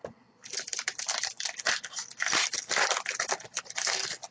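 Foil wrapper of a trading card pack crinkling and crackling as it is torn open and handled, with sharp snaps around the middle.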